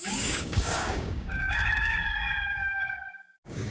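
A loud whoosh, then a rooster crowing once, a long held call of almost two seconds, and a short whoosh near the end.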